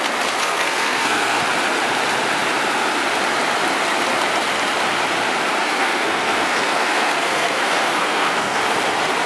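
Small ocean waves washing steadily in the shallows at the water's edge, a constant rushing noise.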